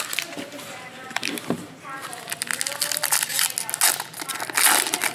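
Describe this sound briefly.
Foil wrapper of a 2015/16 Upper Deck Ice hockey card pack crinkling and tearing as it is ripped open by hand. It comes as a string of sharp crackles, loudest in a few bursts.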